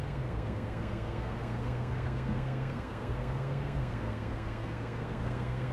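A vehicle in motion, heard from inside: a steady low hum over road noise, its pitch stepping up slightly and back down a few times.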